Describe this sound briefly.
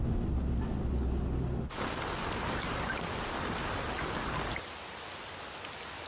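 A low rumble.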